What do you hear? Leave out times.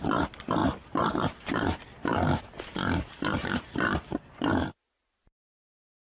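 Wild boar grunting.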